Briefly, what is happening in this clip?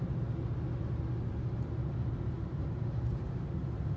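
Steady low rumble of a car driving at speed, heard from inside the cabin.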